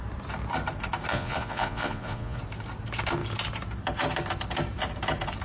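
Quick, irregular metallic clicks and ticks from a small screwdriver working the brass hex standoffs of a 9-pin D-sub connector on a sheet-metal case, in two bursts.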